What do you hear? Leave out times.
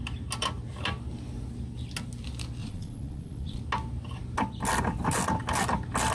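Metallic clicking of hand tools working on the vehicle: scattered single clicks.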